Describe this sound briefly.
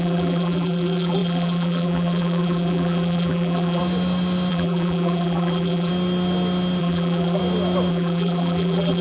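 Steady machinery hum from the 70-metre deep-space tracking antenna as the dish slowly turns: one strong low tone with fainter overtones over a low rumble, unchanging throughout.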